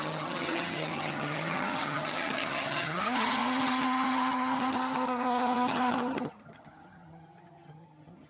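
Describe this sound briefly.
Drift car engine revving hard up and down through gear changes, with tyres squealing and skidding.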